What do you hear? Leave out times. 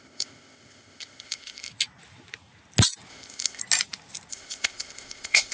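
Scattered clicks, taps and rustles of an ice cream pint and its lid being handled.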